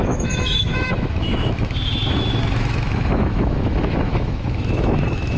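Steady low rumble of a motorcycle riding through city traffic, with short vehicle-horn honks about half a second in and again around one and a half to two and a half seconds in.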